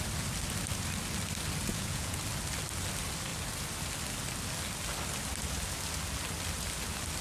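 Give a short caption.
Steady rain falling on lilac leaves and blossoms.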